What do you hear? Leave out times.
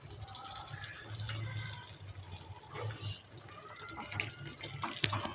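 A ladle scooping and stirring through a pot of thick, oily palak chicken curry, making faint wet squelching and dripping sounds.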